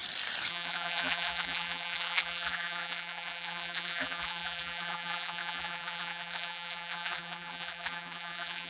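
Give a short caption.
Chappli kabab patty frying in hot oil in a frying pan, a dense crackling sizzle.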